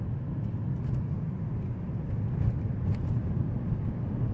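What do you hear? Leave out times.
Car cabin noise while driving: a steady low rumble of tyres on the road and the engine, heard from inside the car.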